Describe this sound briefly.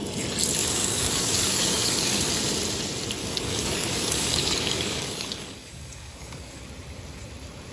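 Food cooking.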